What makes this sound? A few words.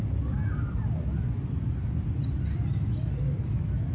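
birds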